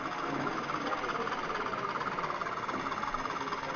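Model Class 20 diesel locomotive running along the layout: a steady, rapid mechanical rattle.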